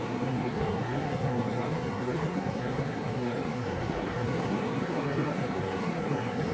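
A steady mechanical hum, an even noise with a few faint held tones, like running machinery or a fan.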